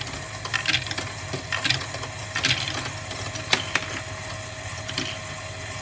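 A motor-driven Lego Technic ball flinger module running, with a steady whirr of motor and gears, and small plastic balls clacking against the Lego parts about once a second.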